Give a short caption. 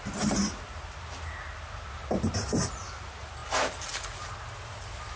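Cookware being handled on a wood-fired clay hearth: a few separate knocks.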